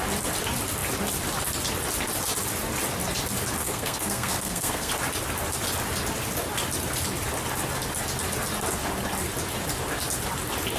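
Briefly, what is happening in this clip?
Steady rain falling, a dense even hiss with many small drop ticks.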